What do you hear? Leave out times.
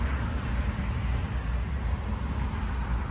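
Insects chirping steadily in a field.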